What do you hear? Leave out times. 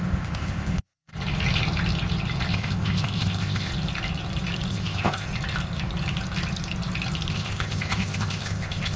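Battered vegetable fritters frying in a pot of hot oil: a steady sizzle with dense crackling.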